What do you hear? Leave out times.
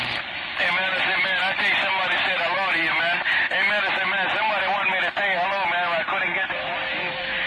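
CB radio receiver audio on 27.025 MHz: a loud wash of static and hiss with garbled, wavering, overlapping voices from distant skip stations, too distorted to make out words.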